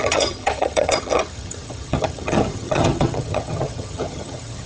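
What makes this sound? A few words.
door hinge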